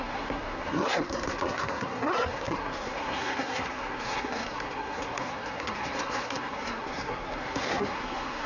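Tent window zipper and nylon fabric being handled: a few short rasping pulls and rustles over a steady rush of strong wind outside the tent.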